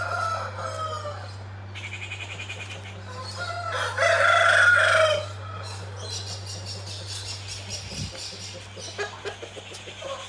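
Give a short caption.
Aseel roosters crowing again and again, about five long crows with pauses between.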